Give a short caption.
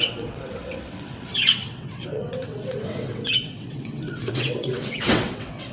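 Caged zebra finches calling.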